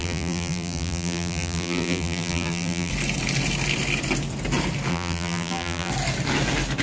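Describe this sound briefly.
Water from a garden hose spraying in a steady stream onto potted plants and soil, with a steady low hum underneath.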